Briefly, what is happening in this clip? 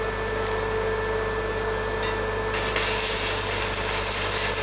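Electric arc welding on a steel tube frame. A few light metal knocks come first.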